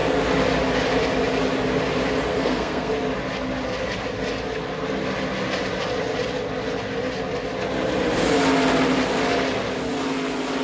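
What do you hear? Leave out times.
NASCAR Truck Series race trucks' V8 engines running at speed as a pack circles the oval, swelling loud and dropping in pitch as each group passes, several times over.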